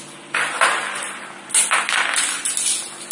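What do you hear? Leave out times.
Airsoft BBs being pressed one at a time into the magazine of a D'Cobra M-306 spring airsoft gun, each going in with a small sharp click.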